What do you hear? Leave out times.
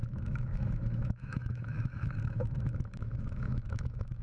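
Steady low rumble of a mountain bike rolling over a dirt trail, picked up by a GoPro on the rider, with many small knocks from bumps in the path.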